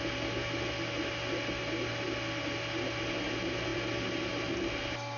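Lotmaxx Shark V2 3D printer running mid-print: its cooling fans hum steadily while the stepper motors move the print head in an uneven, fluttering whir. The sound thins a little about four and a half seconds in.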